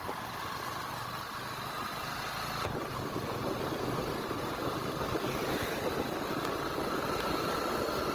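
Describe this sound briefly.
Wind rushing over the microphone of a Honda CB300F Twister being ridden at town speed, with the bike's single-cylinder engine running underneath.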